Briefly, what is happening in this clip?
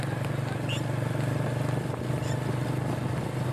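Small motorcycle engine running steadily at cruising speed, a loud continuous hum that dips briefly a couple of times.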